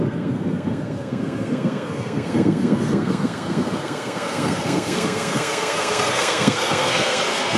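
Radio-controlled scale model of an Aermacchi MB-339 jet flying past: a steady jet hiss whose tone sweeps down and back up as it passes, growing brighter toward the end.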